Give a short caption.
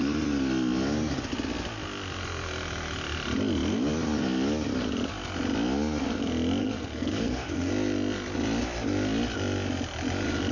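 Beta enduro motorcycle engine running hard and revving up and down in repeated throttle sweeps.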